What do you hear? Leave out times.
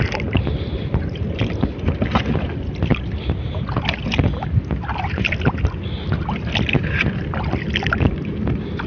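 Shallow seawater splashing and sloshing around someone wading through it: a continuous, irregular patter of small splashes at a steady level.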